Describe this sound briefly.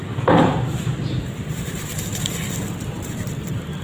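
Close-up handling noise as a hand and phone push into a nest of dry grass.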